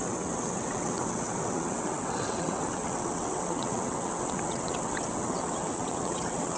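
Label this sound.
stream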